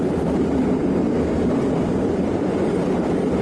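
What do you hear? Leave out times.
Kita-Osaka Kyuko subway train running through a tunnel: a steady noise of wheels on rail.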